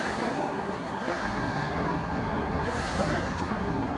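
Steady rumble of traffic, an even noise with no breaks.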